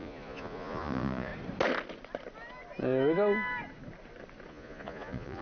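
Starter's pistol fired once about one and a half seconds in, a single sharp crack that signals the start of a running race. About a second later a person shouts briefly.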